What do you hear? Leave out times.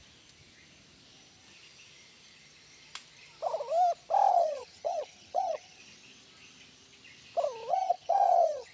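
Spotted dove cooing.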